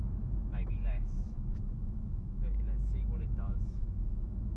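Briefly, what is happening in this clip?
Cabin sound of a VW MK7 Golf R's turbocharged four-cylinder engine under road noise. After a steady cruise.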